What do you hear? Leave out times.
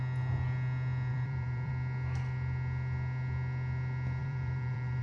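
Steady electrical mains hum with a buzzy edge that holds at one pitch throughout.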